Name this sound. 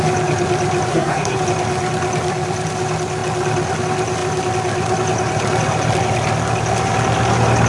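engine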